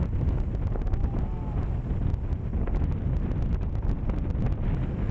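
Wind buffeting the microphone: a loud, steady low rumble, with a few faint short whistling glides and scattered light clicks over it.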